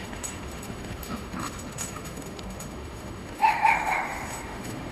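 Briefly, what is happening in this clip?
A dog giving short, high barks at irregular intervals, about nine in all.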